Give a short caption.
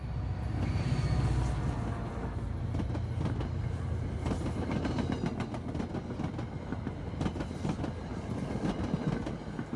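NJ Transit diesel-hauled commuter train at a grade crossing.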